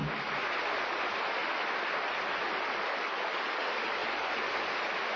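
Studio audience applauding steadily after the closing number of a radio operetta broadcast, as the orchestra's last chord cuts off just at the start.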